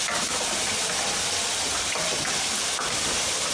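A spoon stirring jumbo pasta shells in a pot of water, with a few light clicks of the spoon against the pot over a steady faint hiss.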